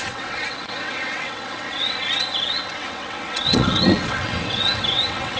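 Birds calling in a wading-bird rookery: short, high, rising chirps repeated many times, with a brief low rumble about three and a half seconds in.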